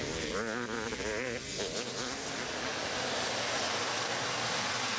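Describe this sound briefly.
Several vintage twinshock motocross bikes racing, their engines revving up and down continuously as the pack accelerates away.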